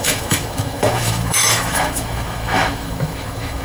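A metal spoon pressing a crumbly biscuit base into a paper-lined metal slab pan, with scattered scrapes and clicks of spoon against pan. The loudest knock comes about one and a half seconds in.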